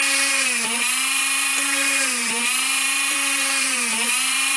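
Handheld Minicraft mini drill with a 1 mm tungsten carbide bit running with a steady motor whine as it drills holes through a copper-clad circuit board. Its pitch dips briefly three times, once each time the bit bites into the board and slows the motor.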